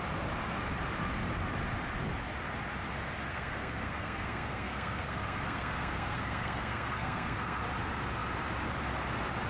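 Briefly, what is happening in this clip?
Mercury 850 85 hp two-stroke outboard motor running as the boat cruises, a steady drone.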